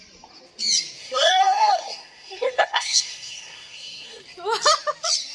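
Sun conures giving short, shrill squawks a few times, mixed with people laughing and exclaiming as the birds perch on their hands.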